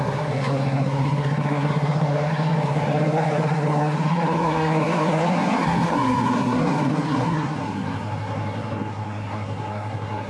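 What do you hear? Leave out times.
Class 55 Deltic diesel locomotive's Napier Deltic two-stroke engines running with a steady droning note.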